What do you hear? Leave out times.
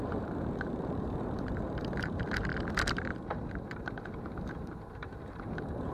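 Wind buffeting the microphone and road rumble from a camera riding along a concrete road.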